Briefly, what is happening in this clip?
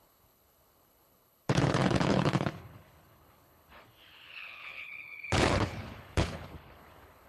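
Daytime fireworks by Senatore Fireworks: aerial shells exploding overhead with sharp, loud reports.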